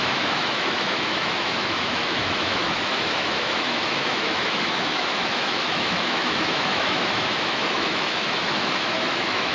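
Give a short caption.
Floodwater rushing down a street: a steady, unbroken rush of fast-flowing water.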